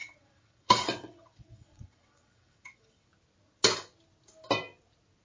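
Spoon clinking against a small glass jar while strawberry jam is spooned into it: about five sharp clinks spread out, the loudest about a second in, near four seconds and just before the end.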